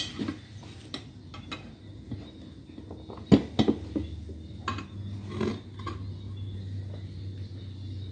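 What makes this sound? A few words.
tyre lever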